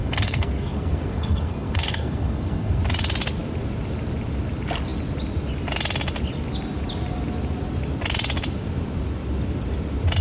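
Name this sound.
animal call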